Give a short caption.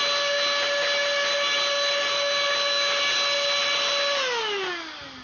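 Handheld cordless electric cleaning tool's fan motor running at a steady high whine against the dust-caked vent grille of a projector.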